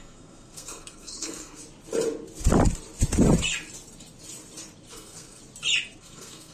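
Budgerigars fluttering in the breeding cage: two short, loud bursts of wing flapping about two and a half and three seconds in, and a short high budgie chirp near the end.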